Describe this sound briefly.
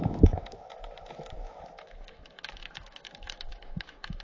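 Underwater crackling.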